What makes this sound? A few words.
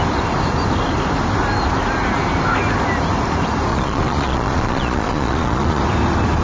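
diesel locomotive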